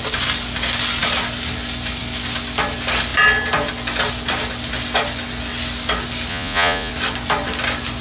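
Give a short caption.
Scallions, garlic and ginger sizzling in olive oil in a stainless steel frying pan, with a wooden spoon scraping and knocking against the pan in short irregular strokes as they are stirred.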